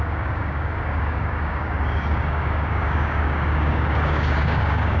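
A steady low rumble under a hiss-like background noise, swelling gradually over the last few seconds.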